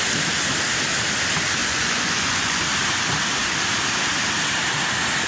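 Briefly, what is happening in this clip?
Water pouring over a low stepped weir and rushing down river rapids: a steady, even rush of white water.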